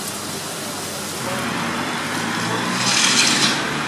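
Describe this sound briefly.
Street traffic noise: a steady rumble of road vehicles.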